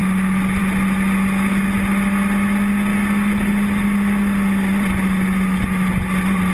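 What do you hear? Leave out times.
Motorcycle engine running at a steady cruise.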